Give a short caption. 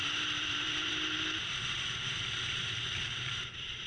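A small motorbike being ridden: steady engine hum with road and wind noise. The sound jumps in level and tone several times as the shots change.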